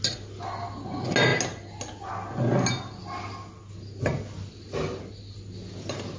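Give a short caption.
Metal spoons clinking and scraping against small glass dessert bowls as chocolate cake is scooped out: a string of separate sharp clinks.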